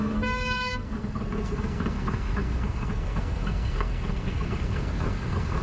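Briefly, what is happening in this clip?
Dense, slow-moving road traffic: vehicle engines rumbling close by in a jam, with horns honking.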